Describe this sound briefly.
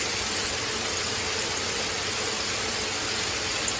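Many shoelace braiding machines running at once, a steady, dense mechanical noise with no pauses.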